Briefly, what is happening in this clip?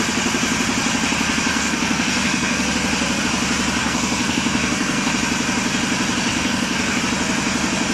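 An engine running steadily, a continuous drone. The sound jumps abruptly.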